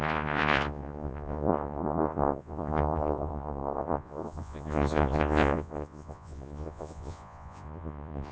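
Wind gusting on the phone's microphone, a loud rumbling buffet that rises and falls. Near the end it gives way to a steady hum with several even tones from inside the vehicle.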